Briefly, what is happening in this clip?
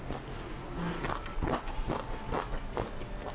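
Close-miked chewing of a pan-fried dumpling dipped in chili sauce, with many irregular mouth clicks.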